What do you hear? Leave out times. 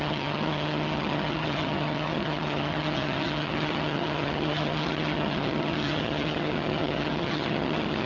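A vehicle's engine running at a steady, unchanging speed: a constant droning hum over an even rushing noise, with no revving or passing.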